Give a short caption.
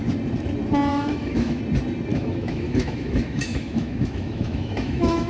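Passenger coaches of an express train rolling past close by at speed, the wheels clattering steadily over rail joints and the points as the train crosses from the main line to the loop line.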